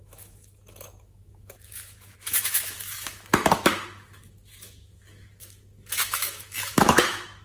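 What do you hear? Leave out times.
Small plastic containers handled and their contents scraped and tipped into a glass tray of slime.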